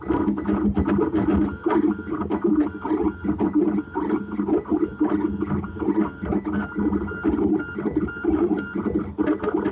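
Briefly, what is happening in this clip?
3D printer's stepper motors driving a UV laser head in many short moves as it exposes a PCB pattern onto photoresist. The motors give short whines that jump in pitch from move to move, with frequent ticks.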